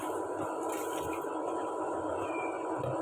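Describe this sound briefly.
Hand dishwashing at a kitchen sink: light clinks and knocks of dishes and a crinkle of a plastic bag.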